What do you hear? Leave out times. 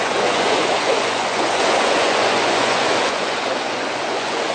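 Steady rush of water, swelling and easing slowly, with a faint low hum underneath; the grebe makes no audible call.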